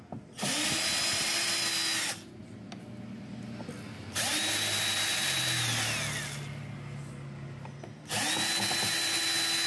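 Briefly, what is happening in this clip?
Cordless electric screwdriver backing out the screws of a Bluetooth speaker's control-panel faceplate.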